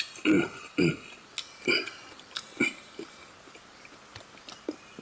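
A man eating and chewing, with four short wordless voiced mouth sounds in the first three seconds, growing weaker, then only faint chewing clicks.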